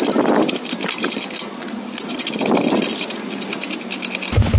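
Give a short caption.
Plastic wheel-bolt caps clicking and rattling as they are worked loose and pulled off the lug bolts by hand, a quick run of sharp clicks.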